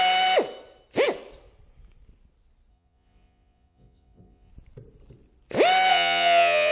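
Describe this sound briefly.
Compact right-angle electric drill spinning up to a steady whine as a small needle-tip bit drills a pilot hole into a broken steel exhaust manifold stud.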